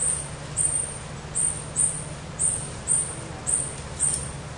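An animal's high-pitched chirp repeating steadily, about two calls a second, over a low steady hum.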